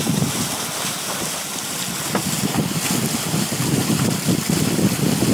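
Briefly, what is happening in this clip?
Water rushing and splashing along the hull of a Hunter Vision 32 sailboat moving under sail, with wind buffeting the phone's microphone in irregular gusts.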